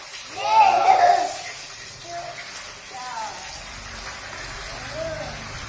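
A young child's high-pitched vocalising, one loud rising and falling exclamation about a second in, then a few shorter calls, over the rustle of a cardboard toy box being handled.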